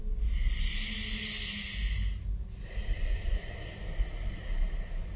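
A person breathing deeply and audibly through the airway in a yoga pose. Two long, slow breaths, each an airy hiss, with a short pause between them about two seconds in.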